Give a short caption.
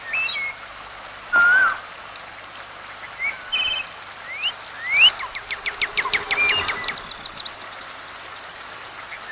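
Birds chirping and whistling, with short whistled glides and a couple of fast trills.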